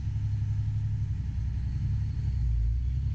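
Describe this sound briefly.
Grain truck's diesel engine running, heard from inside the cab as a steady low rumble.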